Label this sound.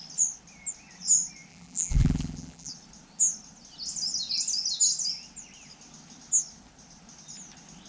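nestling birds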